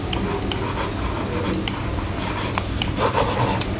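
Stylus writing on a tablet: light scratches and small taps as words and an underline are handwritten, busiest about two and a half to three and a half seconds in, over a steady low background hiss.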